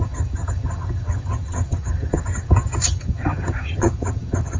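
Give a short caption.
A pencil writing on a paper workbook page: a run of faint, quick scratching strokes.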